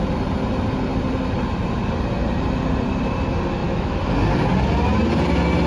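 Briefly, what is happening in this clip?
Heavy vehicle engine running at a construction site.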